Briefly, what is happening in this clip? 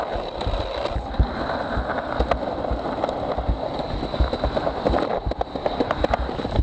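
Longboard urethane wheels rolling over rough asphalt: a steady gritty rumble with wind buffeting the microphone.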